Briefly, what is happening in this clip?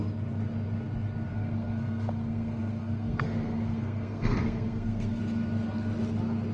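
Hydraulic oil press machine running with a steady electric hum.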